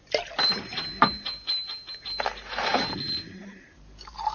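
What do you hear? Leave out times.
Glass vials clinking and rattling as they are handled in a drawer: a run of small sharp clinks.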